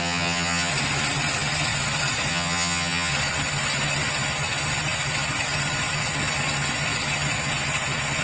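Ford 460 (7.5-litre) V8 with a four-barrel carburettor idling steadily, running with its newly installed timing chain.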